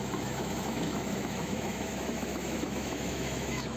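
Excavator's diesel engine running steadily with a low hum, under a dense, even rushing noise.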